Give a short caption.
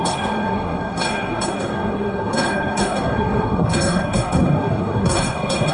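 Electromechanical bell of an AŽD 71 level-crossing warning signal ringing, struck at a steady even pace with each stroke ringing on: the crossing's warning is active for an approaching train.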